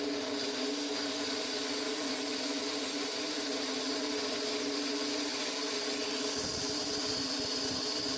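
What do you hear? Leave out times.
Mastermax MX-801 angle grinder running a diamond core bit through a stone countertop.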